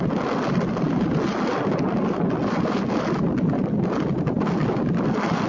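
Loud, steady wind rushing and buffeting on the microphone.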